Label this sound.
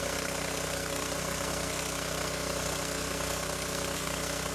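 water pump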